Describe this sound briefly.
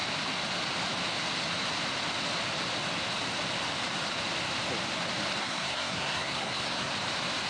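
Small waterfall pouring into a plunge pool close by: a steady, loud rush of falling water.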